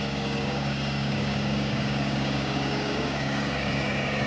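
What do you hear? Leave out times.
Farm tractor engine running steadily while it pulls a rotary tiller through wet paddy soil, a constant drone.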